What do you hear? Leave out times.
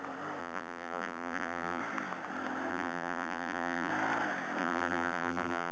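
Motorcycle engine revving up and down repeatedly under load as the bike is ridden and paddled through deep mud, growing louder as it comes closer.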